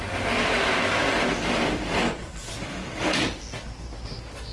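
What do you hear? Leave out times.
Wooden cabinet base panel sliding down between the cabinet sides with a long scraping rub.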